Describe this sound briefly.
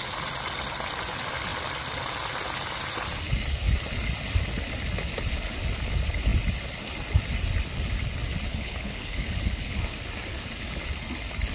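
Food sizzling as it cooks.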